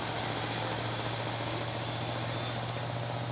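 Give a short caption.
Pro street diesel pickup's engine running hard under load as it pulls a weight-transfer sled.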